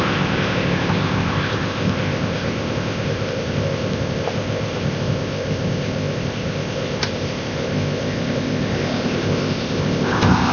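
Steady low hum of a vehicle engine idling, with a broad hiss building about a second before the end.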